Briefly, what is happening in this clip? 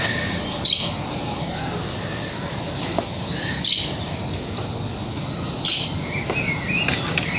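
Small birds chirping.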